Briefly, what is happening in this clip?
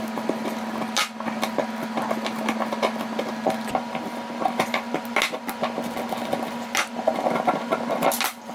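Screwdriver and pliers scraping and clicking against a small electric fan motor's steel stator as the old copper windings are pried and pulled out: irregular sharp metallic clicks and scrapes over a steady low hum.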